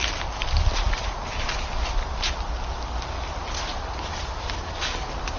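Footsteps walking over leaf litter and soft ground, a series of irregular soft crunches, over a low steady rumble.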